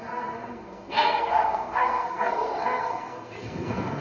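A dog barking repeatedly during an agility run, high-pitched barks starting about a second in and coming roughly twice a second.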